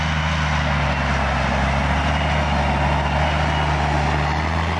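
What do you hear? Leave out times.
Leopard 1-based tracked armoured vehicles driving on a sandy track, their ten-cylinder diesel engines running steadily with a high whine over the low engine note.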